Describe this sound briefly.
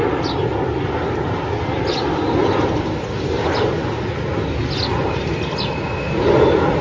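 Outdoor city ambience: a steady distant rumble of traffic and aircraft.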